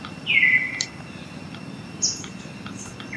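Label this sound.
monkey eating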